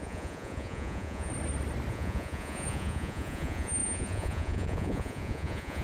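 Wind buffeting the phone's microphone over a low, steady rumble of road traffic.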